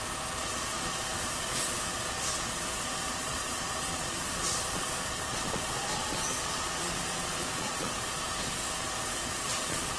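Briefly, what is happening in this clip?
A 1970s DSM-A automatic turning machine runs steadily as it cuts a titanium bolt, with a hiss of cutting oil flooding the work and a few light ticks.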